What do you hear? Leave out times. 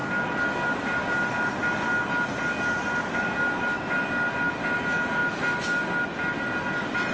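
CN freight train of covered hopper cars rolling steadily past: the continuous rumble of steel wheels on the rails. The crossing warning bell rings over it with a steady high tone.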